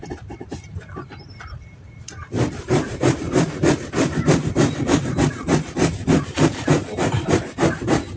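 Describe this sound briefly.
Metal hand-work on a car's rear drum brake as new brake shoes and springs are fitted.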